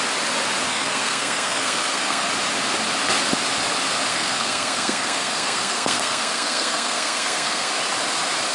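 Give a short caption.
Waterfall rushing: a steady, even hiss of falling water.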